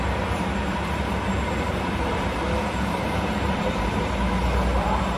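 RC truck driving slowly while towing a loaded low-loader trailer: a steady, unbroken running sound from its drive with no change in pace.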